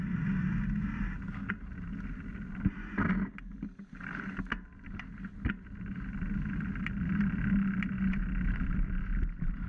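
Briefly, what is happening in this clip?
Mountain bike rolling along a trail: steady wind rush on the microphone over tyre noise, with frequent clicks and knocks from the bike rattling over rough ground.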